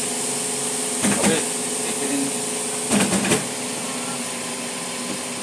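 Toyota sedan's engine idling steadily, with three short bursts of noise about a second and a half apart, at the start, around a second in, and around three seconds in.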